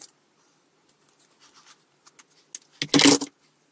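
A few faint clicks of scissors and card being handled, then about three seconds in a short, loud clatter as a pair of scissors is set down on the work table.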